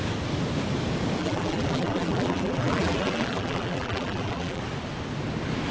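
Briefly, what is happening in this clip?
Ocean waves breaking on the shore.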